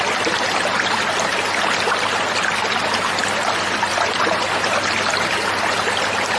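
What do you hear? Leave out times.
Shallow rocky stream running over stones: a steady rush of water, dotted with many small splashes and droplet ticks.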